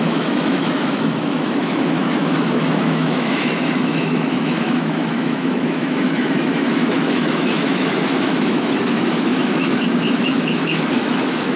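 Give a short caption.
Intermodal freight train's cars rolling past, a steady rumble of steel wheels on rail.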